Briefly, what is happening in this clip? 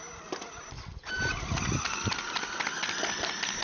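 Electric Traxxas E-Revo RC truck driving, its motor whining up and down in pitch with the throttle, over a fast rattle from the drivetrain and a shredded tyre.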